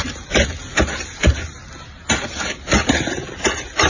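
Plastic scraper chipping and scraping thick frost off the inside of a freezer: a run of sharp crunching strokes, about two a second, with a short pause midway.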